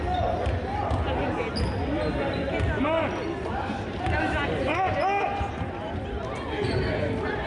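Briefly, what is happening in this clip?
A basketball being dribbled and bouncing on a hardwood gym floor, under the voices of players and onlookers in a large gym.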